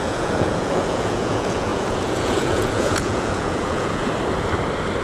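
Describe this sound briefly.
Ocean surf washing against the rocks, a steady rushing, with wind buffeting the microphone.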